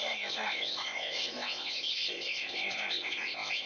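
Cucak hijau (green leafbird) singing a fast, unbroken stream of high chirps and twittering notes, over a background of people's voices.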